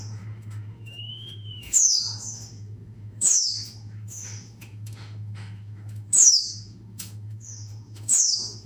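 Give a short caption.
Female white-eye (pleci) calling.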